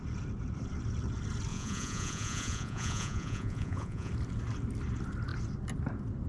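Steady wind rumble on the microphone with water sloshing against a kayak's hull. A hissing swell comes about one to two seconds in, and a few light clicks come near the end.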